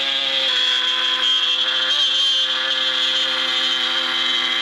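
CNC router spindle milling inner contours into a glued solid-wood board: a steady machine whine with several held tones, wavering briefly about two seconds in as the cut load changes.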